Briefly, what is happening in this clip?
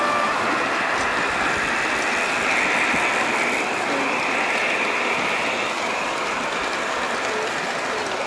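Model freight train rolling past on the raised garden track, a steady rushing of wheels on rail.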